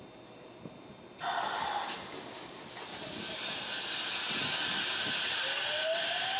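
JR West 227 series electric train pulling away: a sudden hiss of compressed air about one and a half seconds in, then running noise that grows louder as it gathers speed, with a traction-motor whine rising in pitch near the end.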